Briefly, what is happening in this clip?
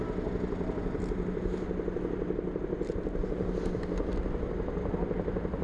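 Bell AH-1S Cobra attack helicopter running, its two-blade main rotor beating steadily and rapidly over the turbine.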